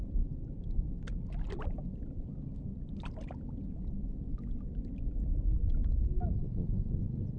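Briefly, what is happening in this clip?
Strong wind rumbling on the microphone over water lapping around a wader.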